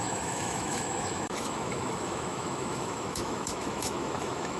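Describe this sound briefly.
A steady high-pitched drone of insects.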